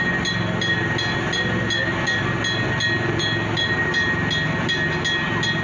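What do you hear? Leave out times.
A small amusement-park ride train running, heard from a seat in its open carriage: a continuous rumble with a constant high whine running through it.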